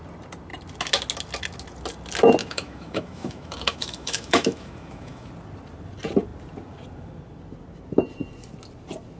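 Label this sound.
wood splitting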